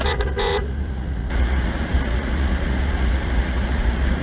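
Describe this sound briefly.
Steady low rumble of road and engine noise heard from inside a moving car.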